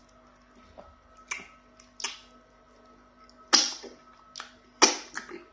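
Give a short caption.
Mouth and lip smacks of someone eating fufu with okra soup by hand, close to the microphone.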